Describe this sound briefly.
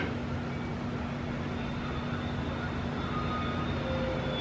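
Outdoor ambience.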